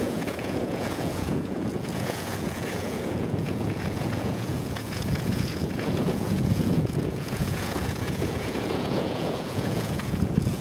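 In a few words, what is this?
skiing wind noise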